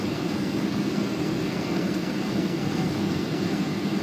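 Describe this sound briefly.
Steady cabin noise inside a Boeing 757 as it taxis, its engines at idle with a low, even hum, and a few faint ticks of cabin rattle.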